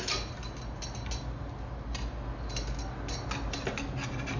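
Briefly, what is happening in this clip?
Aluminium craft wire being bent and wrapped by hand into a small loop, with irregular light clicks, scrapes and rustles as the metal wire rubs and taps against itself.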